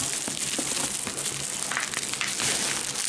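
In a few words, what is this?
packing material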